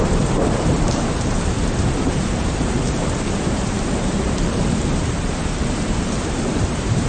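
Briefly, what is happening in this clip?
Steady rain with rumbling thunder.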